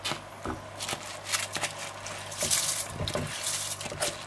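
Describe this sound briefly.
Drained, soaked rice going into a pot of boiling spiced water: wet bubbling and splashing with many small clicks.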